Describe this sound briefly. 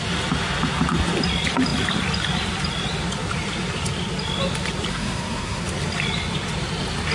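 Light clicks and knocks of a small object being handled on dirt ground by a baby macaque.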